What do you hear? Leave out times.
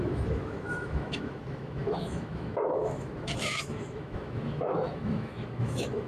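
Indistinct voices in the background, in short scattered bursts, with a few brief sharp noises among them.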